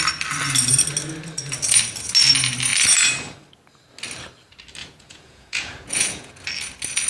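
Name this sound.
metal chain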